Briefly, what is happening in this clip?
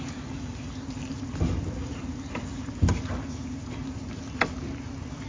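Chicken gizzards, hearts and tails sizzling in a pan as the adobo's sauce cooks down.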